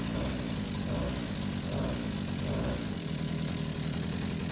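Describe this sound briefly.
A 49cc Go-Ped scooter engine running steadily on a newly fitted carburetor and spark plug.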